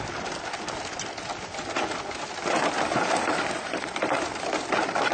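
Canada geese scrambling out of a trailer, wings flapping and feet clattering on its wooden ramp, in several bursts that grow louder in the second half.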